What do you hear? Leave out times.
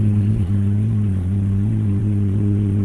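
A steady low electrical hum with several even overtones.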